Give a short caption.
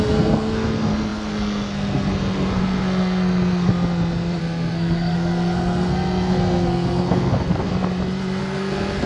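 Honda sport bike's engine heard from onboard over wind rush: the engine note drops as the bike brakes hard from high speed into a slow corner, holds low and steady through the turn.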